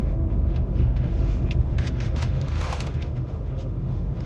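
Eating sounds: faint chewing and scattered small clicks, with a short rustle of food packaging about two to three seconds in, over a steady low hum in the car cabin.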